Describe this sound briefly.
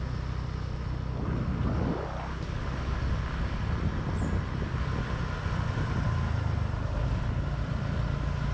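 Motorbike riding along a road: engine and wind noise, with a steady low rumble.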